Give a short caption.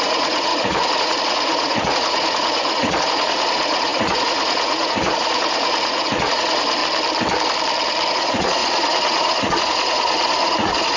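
Microcosm M90 miniature hit-and-miss engine running.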